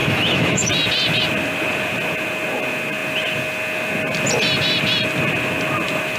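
A small songbird sings faintly, twice, each time a thin high note followed by a quick run of five or six chirps, over a steady faint hum.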